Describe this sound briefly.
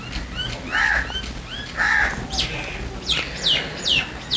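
Birds calling: a run of quick, short falling chirps.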